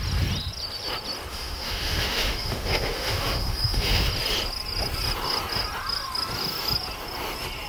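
A steady, high-pitched insect trill from the meadow grass, with a low uneven rumble underneath.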